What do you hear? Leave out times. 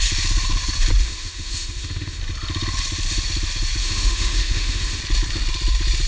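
Honda CRF110F pit bike's small single-cylinder four-stroke engine running under way, its revs rising and falling with the throttle.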